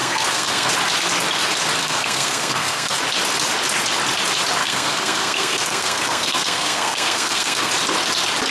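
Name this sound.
background noise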